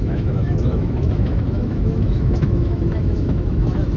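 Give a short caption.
Vande Bharat Express train running, heard inside the coach: a steady low rumble with scattered faint clicks.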